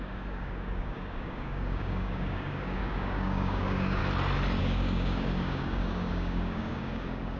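A motor scooter passing close by: its engine noise swells to a peak about halfway through, then fades, over steady street traffic.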